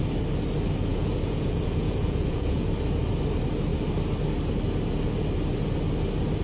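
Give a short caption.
Gillig Advantage transit bus engine idling steadily while the bus stands still, heard as an even low rumble from inside the passenger cabin.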